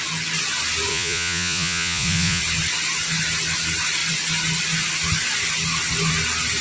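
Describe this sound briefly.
Steady hiss of room or recording noise.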